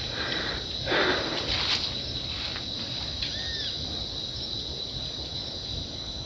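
Footsteps and rustling through dry leaves and brush, loudest about a second in, over a steady high-pitched insect trill.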